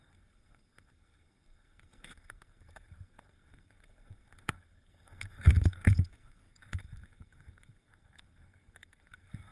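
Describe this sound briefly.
Snowboard sliding and carving down through soft snow.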